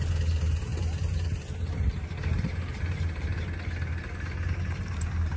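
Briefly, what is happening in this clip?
Diesel jeepney engine idling, a steady low hum.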